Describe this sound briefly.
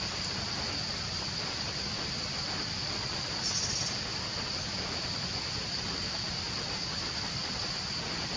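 Steady, high-pitched drone of insects in the forest canopy.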